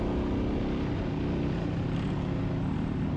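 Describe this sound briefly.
Dual-sport motorcycle engine running as it rides a rough trail, its pitch rising and falling with the throttle.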